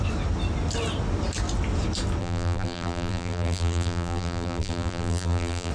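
Someone eating: chewing with a few short, wet mouth clicks scattered through, over a steady low hum.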